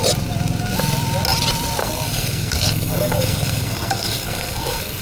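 Long metal spatula stirring and scraping garlic chives and tempeh frying in oil in a wok, with a steady sizzle and several sharp clanks of the spatula against the pan.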